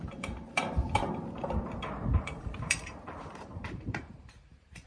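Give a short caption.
Steel swivel trailer jack being worked onto a trailer tongue's mount.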